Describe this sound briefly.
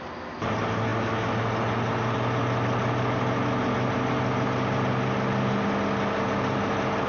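Diesel engine of a class 43 HST power car idling at the platform, a steady deep hum with a constant low drone.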